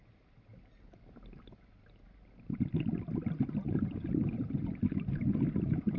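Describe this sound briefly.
Scuba diver's own breathing underwater on a sidemount open-circuit regulator.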